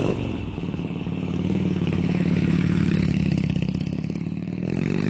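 Motorcycle engine starting with a sharp bang, then running with a rapid pulsing beat that swells and eases off, and revving up near the end.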